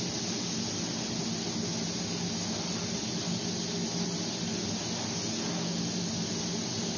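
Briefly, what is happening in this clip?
Gravity-feed compressed-air spray gun hissing steadily as red paint is sprayed.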